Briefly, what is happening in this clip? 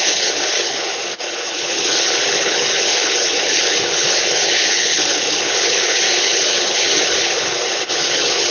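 Homemade belt sander grinding steel: a steady, hissing grind of the abrasive belt against the metal edge over the machine's faint hum. The level jumps abruptly several times.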